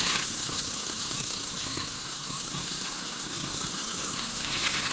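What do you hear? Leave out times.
Dirt bike engine running at low speed along a gravel track, under heavy wind and road noise on the camera mounted on the rider.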